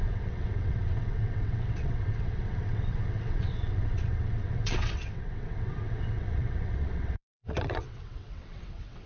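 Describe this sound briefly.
Motorhome engine and road noise heard inside the cab while driving: a steady low rumble with scattered light rattling clicks.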